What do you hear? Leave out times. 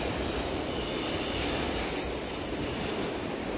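An R160 subway car running, heard from inside the car: a steady rumble of wheels on rail.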